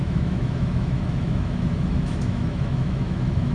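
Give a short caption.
Steady low rumble of a Metrolink commuter train rolling along the track, heard from inside the passenger car.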